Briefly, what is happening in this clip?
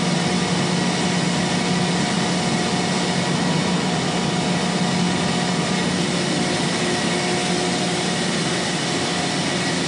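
Kaeser BS 51 40 hp rotary screw air compressor running on load, compressing air: a loud, steady mechanical hum with a constant low tone.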